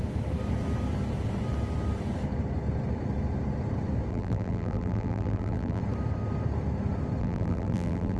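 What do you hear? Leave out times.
Caterpillar C13 ACERT inline-six diesel of a NABI 40-SFW transit bus running steadily, heard from on board the bus.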